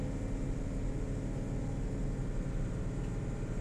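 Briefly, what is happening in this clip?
A 2006 Isuzu LT133P bus's engine running under way with a steady note.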